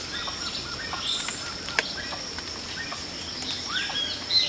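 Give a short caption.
Outdoor forest ambience: a steady high-pitched drone runs throughout.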